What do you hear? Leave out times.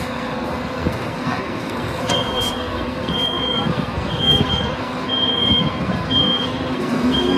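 Car elevator doors closing under power.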